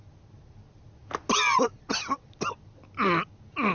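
A person coughing: a run of about five harsh coughs starting about one and a half seconds in, the first the loudest and longest.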